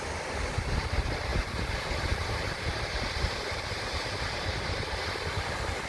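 Steady rush of a river running white through a rocky gorge, with a waterfall spilling into it, and wind buffeting the microphone in uneven low gusts.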